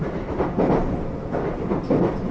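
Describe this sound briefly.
Inside a JR West 227 series 1000 electric train running at speed: a steady rumble from the running gear, with repeated clacks as the wheels pass over rail joints.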